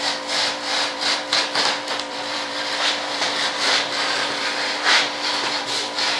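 Short scratchy strokes of a hand tool working cardboard, several a second at first and sparser later, over a faint steady hum.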